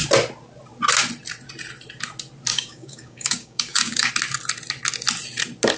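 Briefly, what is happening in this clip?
Close-miked eating sounds: mouth-closed chewing with irregular short clicks and crackles, from a plastic fork tapping and scraping in a gravy cup and on a plastic tray.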